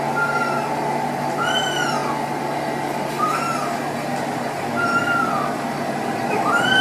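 Very young Ragdoll kittens mewing: five short, high mews about a second and a half apart, most rising then falling in pitch, over a steady low hum.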